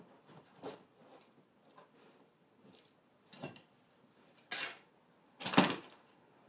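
Plastic toy cars and toys clattering and cracking under high-heeled boots: scattered sharp knocks, then a longer clatter about four and a half seconds in and the loudest cluster of knocks about a second later.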